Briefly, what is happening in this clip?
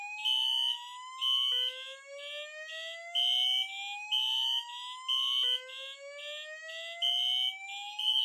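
Fire alarm notification appliances sounding together in alarm, set off by an activated heat detector.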